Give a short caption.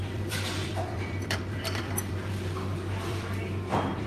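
Chopsticks clicking and scraping against a ceramic rice bowl while eating, over a steady low hum.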